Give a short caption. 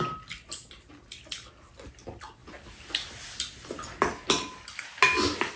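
Spoons clinking and scraping against ceramic bowls as curry is eaten, in irregular small clicks with a brief ring of metal on china early on.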